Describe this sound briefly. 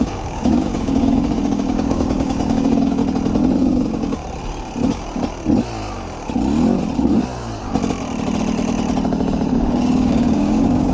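KTM 250 EXC two-stroke enduro motorcycle engine under way at steady throttle.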